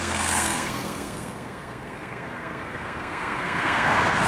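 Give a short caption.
Airbus A321 airliner passing low overhead on final approach.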